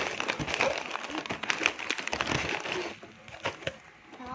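Plastic snack packets crinkling and rustling as hands rummage through them in a cardboard box, busy for about three seconds and then quieter.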